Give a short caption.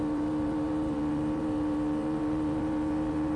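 Jet engines of a Boeing 737 at climb power just after takeoff, heard inside the cabin: a loud, steady drone with a strong constant hum and several steady higher tones over a rushing noise.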